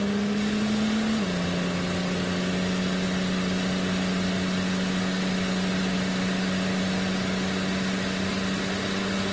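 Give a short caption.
Square-body pickup truck's engine heard from inside the cab while driving on the road.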